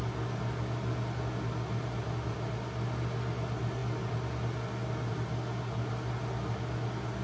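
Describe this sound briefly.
Steady low hum with an even hiss over it, like a fan running, unchanging throughout.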